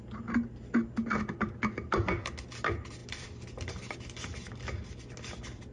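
Plastic soap-dispenser bottle being screwed by hand onto the dispenser's threaded plastic shank: a run of small clicks and scrapes of plastic on plastic over the first three seconds, then softer rubbing.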